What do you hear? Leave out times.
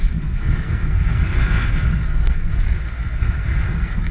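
Atomic Twins skis hissing and scraping over groomed snow while wind buffets the camera's microphone in a steady low rumble, with a few sharp knocks.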